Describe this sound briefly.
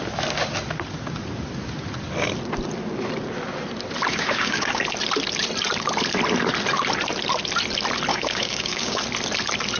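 Water glugging and splashing as it is drunk from a leather canteen, with many small gurgles and clicks.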